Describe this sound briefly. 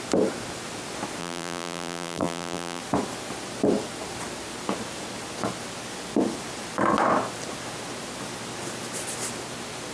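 A steel bench scraper chopping down through tortilla dough onto a silicone mat on the counter: about ten sharp knocks at an uneven pace.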